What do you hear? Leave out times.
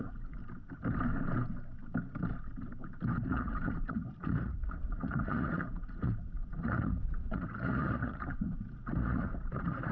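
Sea water lapping against a kayak's hull in a continuous string of irregular slaps and splashes.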